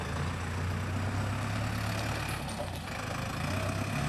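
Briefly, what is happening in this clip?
Farm tractor's diesel engine running as it pulls a loaded-down tipping trailer away and drives past, with a steady low drone that shifts in pitch a few times as it moves off.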